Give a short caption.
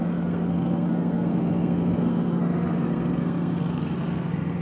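Large enclosed diesel generator set running at a steady speed: a loud, even engine hum with a strong low drone.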